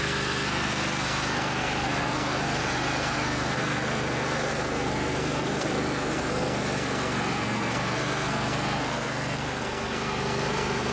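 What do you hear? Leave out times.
Riding lawn mower's small engine running steadily as the mower is driven along.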